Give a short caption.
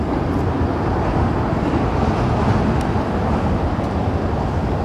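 Six Kawasaki T-4 jet trainers flying over in formation.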